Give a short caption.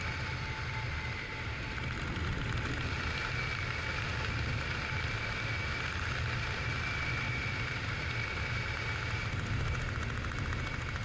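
Steady wind rushing over a helmet-mounted camera's microphone during parachute canopy flight, a low rumble with a faint high whistle in it.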